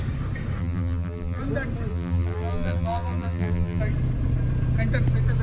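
A 1949 Austin A40's 1.2-litre four-cylinder engine running steadily, heard from inside the cabin as a low hum that grows slightly louder. Faint voices can be heard alongside it.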